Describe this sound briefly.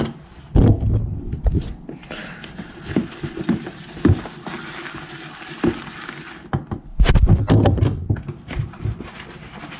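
Oats, protein powder, milk, chia seeds and yogurt being stirred together in a plastic tub. A steady run of soft scraping and clicking.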